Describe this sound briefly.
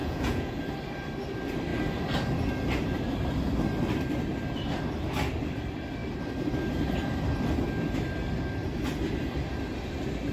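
Long freight train of tank cars and covered hoppers rolling past: steel wheels rumbling and clacking over the rail joints, with an occasional sharp clank.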